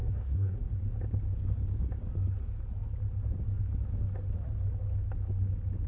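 Steady low rumble of a pontoon boat under way, its motor running beneath wind on the microphone, with a few faint knocks.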